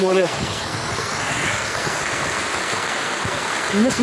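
Shallow river running over rocks: a steady, even rushing of water.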